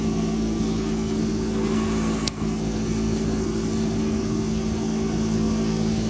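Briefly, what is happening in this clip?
Pickup truck engine idling steadily under the open hood, with a few sharp clicks.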